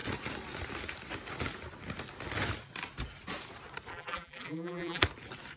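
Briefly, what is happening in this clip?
Paper takeout bag and cardboard food box rustling and crinkling as takeout food is unpacked.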